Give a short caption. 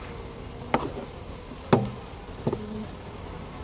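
Honey bees buzzing steadily around an open five-frame nuc hive. Several sharp wooden clicks and knocks.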